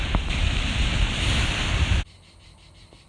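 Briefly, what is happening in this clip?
Sea waves breaking and washing over a rocky shore, with wind buffeting the microphone.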